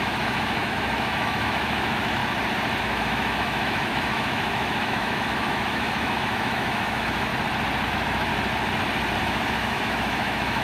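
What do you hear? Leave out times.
Flatbed boom truck's diesel engine running steadily at a constant speed, powering its knuckle-boom crane as it lifts a load.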